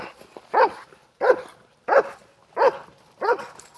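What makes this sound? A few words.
dog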